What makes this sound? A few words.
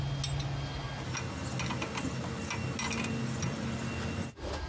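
ratchet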